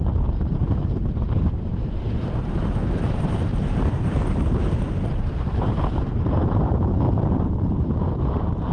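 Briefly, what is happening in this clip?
Strong wind of around 40 knots buffeting the microphone with a loud, steady low rumble, over the rush of waves against a sailing yacht's hull.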